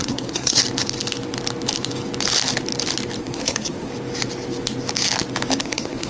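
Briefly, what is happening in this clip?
Trading-card packaging and cards being handled.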